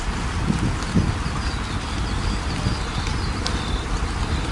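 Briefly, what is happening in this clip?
Outdoor ambience: a steady rushing noise with a low rumble, and birds chirping high up now and then.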